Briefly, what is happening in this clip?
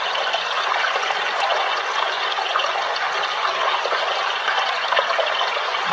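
Water trickling and running steadily inside a limestone cave, an even splashing hiss with no pauses.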